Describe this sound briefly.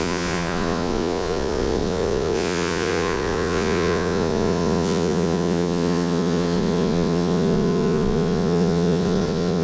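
Keihan electric train at an underground platform, its equipment running with a steady mechanical hum that echoes in the station.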